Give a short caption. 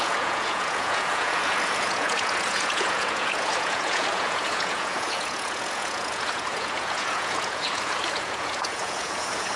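Small waves lapping and washing against shoreline rocks.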